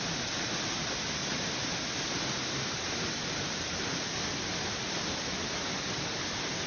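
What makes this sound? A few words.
waterfall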